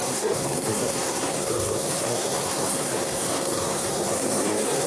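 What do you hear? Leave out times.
Two-stroke chainsaw running and revving up and down as it cuts through poles.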